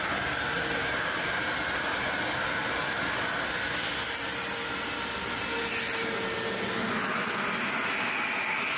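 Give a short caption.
A Hoover Self Propelled WindTunnel Ultra upright vacuum cleaner running steadily, with a constant motor whine over the rush of airflow.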